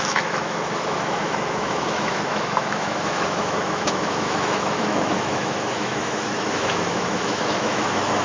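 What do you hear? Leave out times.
Steady vehicle engine noise with an even wash of hiss and a few faint clicks.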